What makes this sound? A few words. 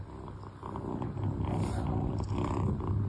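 cat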